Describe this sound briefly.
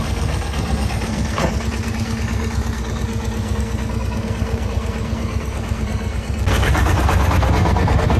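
Diesel engines running with a steady rhythmic chug: a công nông three-wheeled truck's engine running while a Kobelko SK350 excavator digs and loads dirt into its bed.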